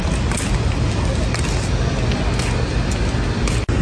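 Steady low outdoor rumble with a few faint clicks, cut off abruptly for an instant near the end.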